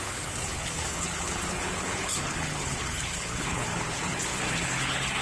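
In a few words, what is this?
frying food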